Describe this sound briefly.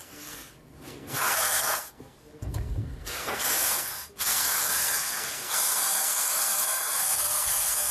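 Compressed air blasting into the back of a seized motorcycle front brake caliper to push its pistons out: loud hissing blasts, short and long, cut on and off many times.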